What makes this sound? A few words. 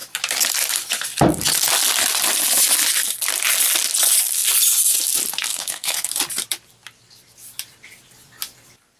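plastic film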